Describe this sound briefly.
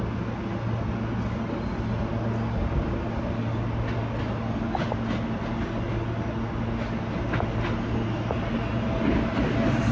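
New York City Subway L train running slowly at the terminal: a steady electric hum over a rumble.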